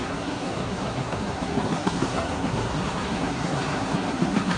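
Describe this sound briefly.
Freight train of tank cars rolling past below, a steady rumble of steel wheels on rail with a clickety-clack of wheels over the rail joints.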